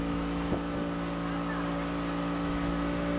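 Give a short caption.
Motorboat engine running steadily under way: an even drone with a steady hiss over it.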